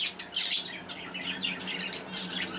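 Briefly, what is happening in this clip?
Many small birds chirping and chattering together in a dense, continuous chorus.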